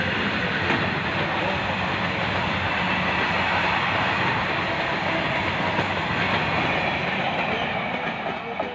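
Freight train wagons rolling past close by: the steady running noise of steel wheels on the rails and wagon bodies rattling. It cuts out abruptly for a moment near the end.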